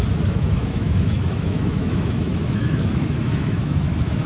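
A steady low rumble with a constantly fluttering level and no clear pitch, with a few faint ticks and rustles above it.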